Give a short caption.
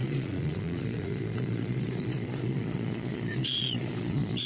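Gulls calling.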